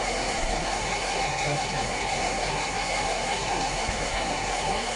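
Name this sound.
sander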